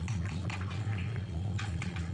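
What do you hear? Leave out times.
Cat eating wet tuna-in-jelly cat food from a plastic bowl: quick, wet chewing and licking clicks.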